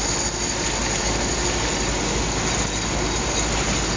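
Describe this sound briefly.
Volkswagen Schwimmwagen Typ 166 amphibious car under way on a river: its air-cooled flat-four engine runs steadily, mixed with a constant rush of water and wind.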